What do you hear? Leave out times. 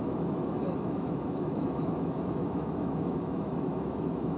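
Steady cabin drone of a Boeing 737 airliner in flight: jet engine and airflow noise, even and unbroken.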